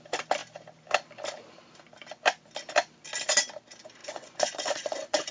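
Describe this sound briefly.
Screwdriver turning screws out of a plastic housing: a long run of small clicks and short scrapes.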